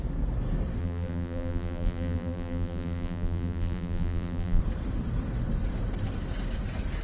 Halstraat, Den Haag. - City sounds
A very dense recording with many different sounds. Recorded walking from the Grote Halstraat to the Torenstraat.